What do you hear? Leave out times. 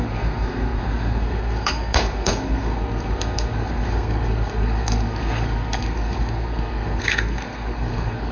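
Fork beating eggs in a ceramic bowl.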